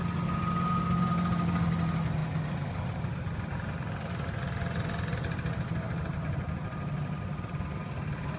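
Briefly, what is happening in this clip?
Messerschmitt bubble cars driving past one after another, their small two-stroke engines buzzing. The sound swells and fades several times as each car goes by.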